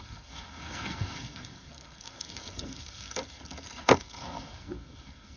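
African elephants shuffling and rustling in sand and brush, faint throughout, with a small click and then a sharp snap a little past the middle.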